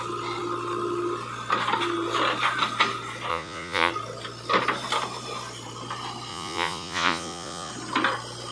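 JCB 3DX backhoe loader working its backhoe arm. The diesel engine runs with a steady low hum while the bucket digs into and scrapes through soil, with irregular clanks and scraping knocks from about one and a half seconds in until near the end.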